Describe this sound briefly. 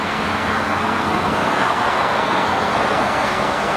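Rolls-Royce Trent 1000 jet engines of a Boeing 787 Dreamliner at takeoff thrust, a steady roar as the plane accelerates down the runway.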